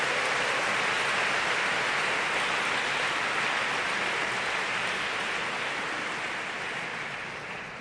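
A large audience applauding, a dense, steady clapping that fades away near the end.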